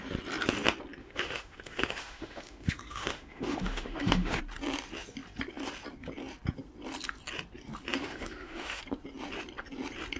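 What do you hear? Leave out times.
Two people biting into and chewing crisp unripe green plums, close to the microphone: irregular sharp crunches and wet chewing.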